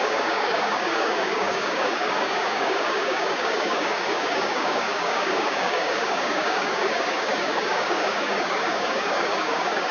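A steady, even rushing noise, with faint, very short high chirps a handful of times.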